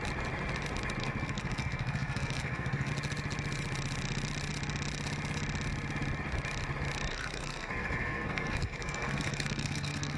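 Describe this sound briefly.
Motorcycle running steadily on the move: a constant engine drone under dense wind and road noise.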